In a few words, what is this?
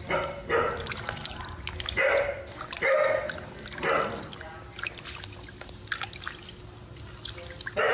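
monkey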